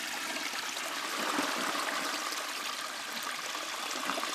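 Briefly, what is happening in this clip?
A 1927 Standard Devoro flushometer toilet flushing, its valve opened a little past a quarter turn.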